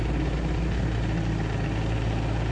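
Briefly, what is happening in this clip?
Junior dragster's single-cylinder engine idling steadily, heard up close from the car itself.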